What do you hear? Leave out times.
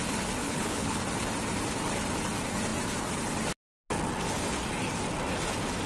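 Steady running noise of a moving passenger train heard from its open doorway: a constant rumble of wheels on rail mixed with rushing air.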